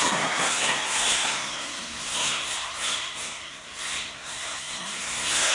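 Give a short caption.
Radio-controlled monster truck driving and tumbling on a concrete floor, with knocks early on.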